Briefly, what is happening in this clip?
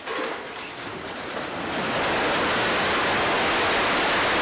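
Demolition excavator breaking up a concrete building, with crunching, clattering debris and a few sharp cracks.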